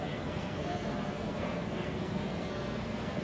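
Steady low rumble of a passenger boat under way, mixed with wind on the microphone, with indistinct voices of people nearby.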